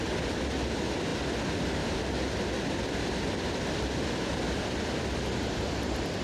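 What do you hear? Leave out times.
Steady rushing of a fast mountain stream swollen with rain.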